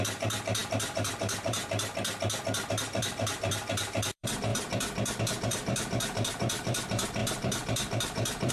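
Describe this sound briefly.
Home-built horizontal single-cylinder model diesel engine (20 mm bore, 44 mm stroke), converted from a hot bulb engine to true compression ignition, running steadily with an even, rapid beat of firing strokes.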